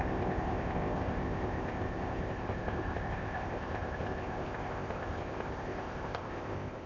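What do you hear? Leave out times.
Honda VTX 1300R's V-twin running through Hard Krome K2 pipes with Michael's Resonators baffles, holding a steady cruise.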